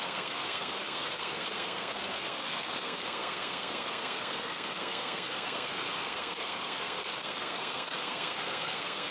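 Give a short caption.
Steady rain falling: an even hiss of many drops with no change in level.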